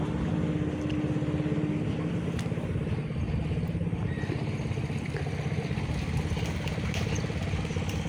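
An engine or motor running steadily, with a fast low pulse that holds even throughout.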